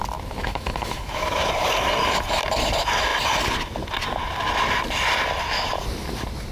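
Knife blade shaving curls down a wooden stick to make a feather stick: a run of several rough scraping strokes, with a few sharp clicks about half a second in.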